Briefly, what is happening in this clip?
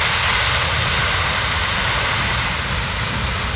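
Boeing C-17 Globemaster III's four Pratt & Whitney F117 turbofan engines running as it lands and rolls out on the runway.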